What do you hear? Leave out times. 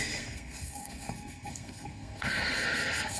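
A cloth being rubbed over the M390 steel blade of a QSP Legatus folding knife to wipe it down. Two short, faint bouts of rubbing.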